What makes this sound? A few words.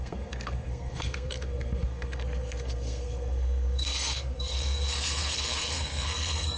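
power drill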